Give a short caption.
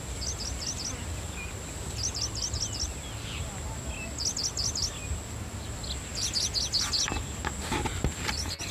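Countryside ambience in a field: a steady high-pitched insect drone throughout.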